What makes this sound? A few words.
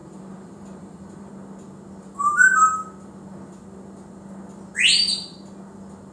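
parrot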